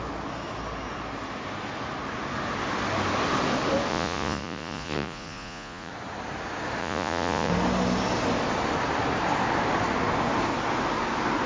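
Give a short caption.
A Kawasaki Ninja 250R's parallel-twin engine idling through an r's gear WYVERN titanium slip-on muffler, mixed with road traffic that swells and fades.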